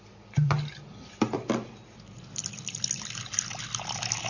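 A bottle cap being twisted open, with a few sharp clicks and knocks, then liquor poured in a thin stream from a ceramic bottle into a ceramic bowl. The splashing starts about halfway through and runs steadily.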